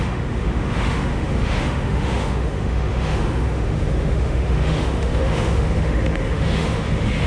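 Steady driving noise inside a moving car's cabin: a low engine and tyre rumble with soft recurring swells of hiss. A faint steady engine tone joins in about three seconds in.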